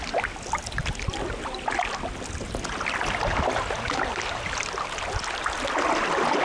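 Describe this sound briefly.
Kayak moving down a river: irregular paddle splashes and water lapping at the hull, with wind buffeting the microphone at times.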